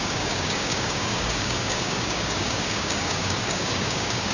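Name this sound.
pocket watch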